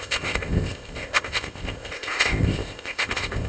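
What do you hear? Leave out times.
Touring skis sliding and scraping over hard snow.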